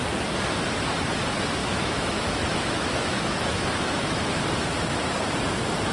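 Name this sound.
waterfall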